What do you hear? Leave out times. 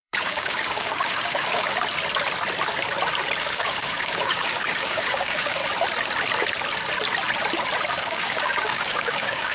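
Shallow stream running over rocks, a steady babbling rush of water.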